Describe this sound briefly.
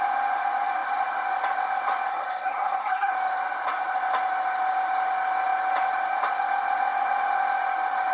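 Köf II model diesel shunting locomotive's sound decoder playing its running diesel engine sound.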